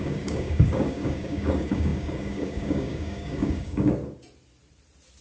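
Front-loading washing machine drum tumbling a load of shoes in water: repeated thuds of the shoes dropping against the drum, with sloshing and the motor's hum. The drum stops about three and a half seconds in, for the pause between turns of the wash cycle.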